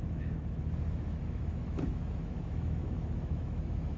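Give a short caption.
A fire engine's diesel engine idling with a steady low rumble while the truck stands parked.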